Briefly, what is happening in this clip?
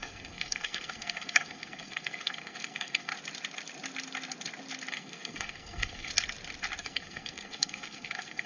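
Underwater crackle of many irregular sharp clicks, typical of snapping shrimp, heard through a submerged action camera's housing.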